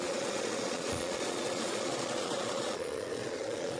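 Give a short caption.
Heat gun blowing a steady stream of hot air onto a phone's back panel to soften its adhesive before prying: a continuous rushing hiss.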